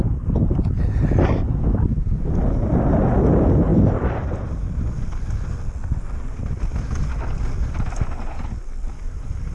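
Wind buffeting the microphone of a camera riding a mountain bike down a dirt trail, over the steady rumble and irregular rattle of tyres and bike on rough ground. A louder gust swells about two and a half to three and a half seconds in.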